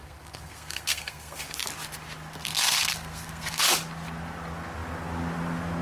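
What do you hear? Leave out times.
A white foam buffing pad being fitted by hand onto the hook-and-loop backing plate of an orbital buffer: a few light clicks.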